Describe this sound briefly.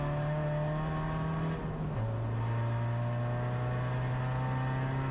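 Tuned 250 bhp diesel SEAT Ibiza engine heard from inside the cabin, pulling hard under acceleration.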